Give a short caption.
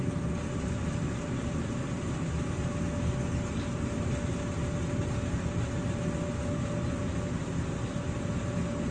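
Steady low rumbling background noise with a constant mid-pitched hum running through it.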